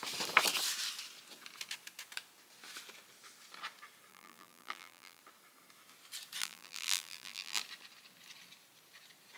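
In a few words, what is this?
paper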